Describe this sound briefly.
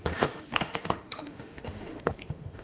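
Plastic snack pouch of cashews being handled.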